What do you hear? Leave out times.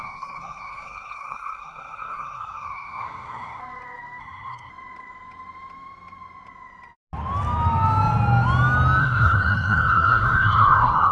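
Emergency vehicle sirens in three clips. First a fire ladder truck's slow wail, heard from inside a car, fading.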